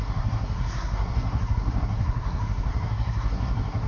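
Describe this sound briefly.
2016 Kawasaki Versys 650's parallel-twin engine idling steadily.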